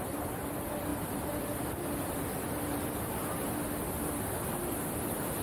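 Steady rushing of turbulent water in the dam's outlet channel, a loud, even roar with no breaks.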